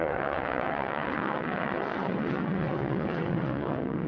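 Jet noise from a Dassault Rafale's twin Snecma M88 turbofans as the fighter flies its display manoeuvres; the sound turns deeper about two seconds in.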